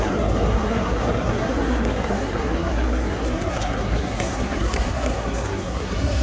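Steady outdoor background noise with a low rumble, and a few faint clicks a little past the middle.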